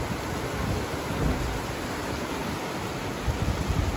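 Heavy rain falling steadily on paved ground, an even hiss with no breaks.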